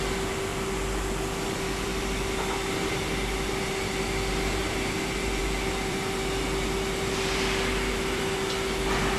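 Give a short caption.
Q3210 tumble-belt shot blasting machine running: a steady mechanical drone with a constant hum and an even hiss.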